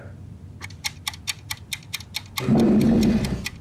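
Fast, even ticking like a clock, about five or six ticks a second, building tension under the scene. Near the end a loud, low rumbling swell rises and falls away within about a second.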